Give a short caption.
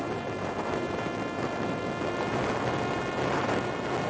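Parrot Disco fixed-wing drone's electric pusher motor and propeller whining at a steady pitch under heavy wind rush in fast flight.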